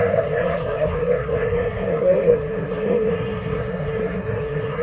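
Outdoor warning siren sounding during a scheduled test: one wailing tone that slides slowly down in pitch for about four seconds, then starts climbing back up near the end.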